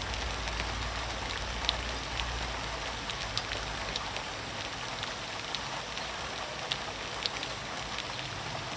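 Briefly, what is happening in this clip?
Rain falling steadily onto a shallow puddle of standing water, with many individual drops ticking as they splash.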